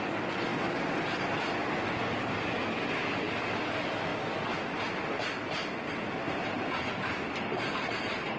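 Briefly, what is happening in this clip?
EF210 electric locomotive and its train of container flat wagons rolling past slowly, with a steady rumble and irregular clicking as the wheels cross rail joints.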